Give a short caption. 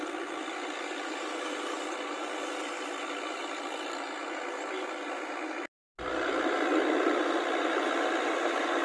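Tractor on steel half-tracks pulling a rotary tiller through wet paddy, its engine running as a steady drone with many held tones.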